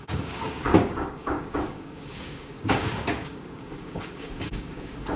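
Rummaging in an open refrigerator: a series of knocks and clatters, one about every second, as containers and jars are shifted about on its shelves.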